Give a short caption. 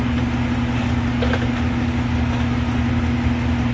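Spray booth fan's steady low hum throughout.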